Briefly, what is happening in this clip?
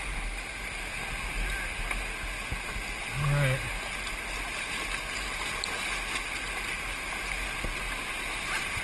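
Whitewater of a class 3-4 rapid rushing past a kayak.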